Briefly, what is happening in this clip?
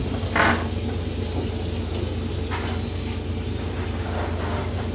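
Pans and cupboards being handled out of sight.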